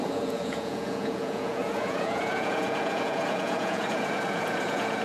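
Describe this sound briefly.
60-inch Monarch T-lathe carriage running at rapid traverse on its AC servo drive.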